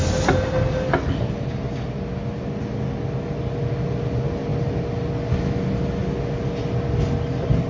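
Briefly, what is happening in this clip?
MTR M-Train electric multiple unit running with a steady rumble of wheels on track.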